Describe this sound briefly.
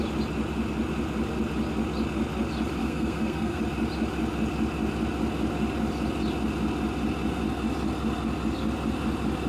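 Pakistan Railways ZCU-30 diesel-electric locomotive's engine running steadily at idle or low power, with an even, rhythmic throb.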